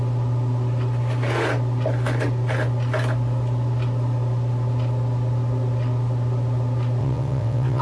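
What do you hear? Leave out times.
Steady low hum of a bathroom exhaust fan, with a few brief rustles and clicks of hands and a hair clip working through hair.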